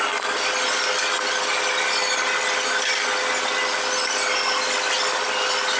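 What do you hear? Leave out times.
Metal spoon and fork clinking and scraping against a bowl while eating, a few sharp clicks over a steady background hum with a faint steady tone.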